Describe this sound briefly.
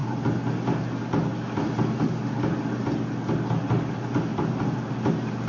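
Built-in dishwasher running.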